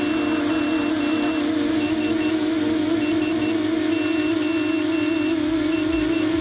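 7-inch FPV quadcopter's motors humming steadily at cruise, while its buzzer beeps SOS in Morse over and over: the flight controller's signal-lost failsafe alarm.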